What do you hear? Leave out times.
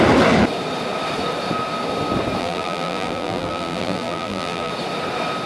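F-35C Lightning II jet engine noise on an aircraft carrier flight deck.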